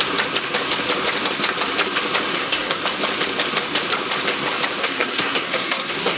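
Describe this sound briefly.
1963 Frigidaire Custom Imperial top-loading washer agitating. Its motor and Multi-Matic belt-drive transmission run with a steady hum, while the Deep Action agitator churns and sloshes the sudsy wash water and a stream of fill water pours into the tub.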